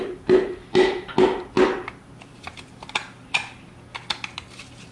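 The handle end of a rubber mallet tapping a piston through a ring compressor into a cylinder bore of an Oldsmobile 455 V8 block: six sharp taps about two and a half a second, each with a short metallic ring. They stop about two seconds in as the piston slides home easily, and only faint light clicks follow.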